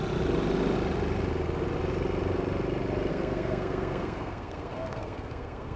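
Honda Super Cub's small single-cylinder four-stroke engine running steadily as the bike rides up close, becoming somewhat quieter about four seconds in.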